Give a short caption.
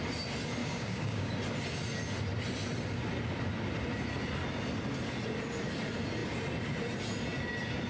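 Double-stack intermodal freight train's loaded well cars rolling steadily past, wheels rumbling and clicking over the rails, with a thin wheel squeal running through it.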